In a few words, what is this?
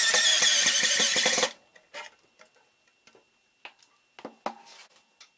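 cordless drill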